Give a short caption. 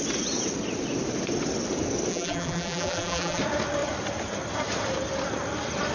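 Insects trilling in natural ambience.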